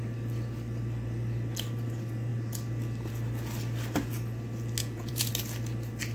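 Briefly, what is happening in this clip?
A person chewing food close to the microphone, with many short scattered mouth clicks over a steady low hum.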